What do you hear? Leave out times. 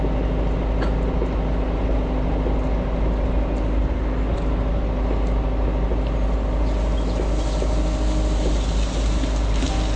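The diesel engine of a compact construction machine idling at a steady speed while it warms up to defrost its cab windows.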